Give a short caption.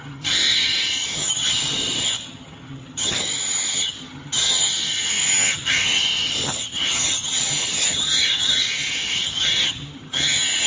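An optician's lens-edging grinder hums steadily.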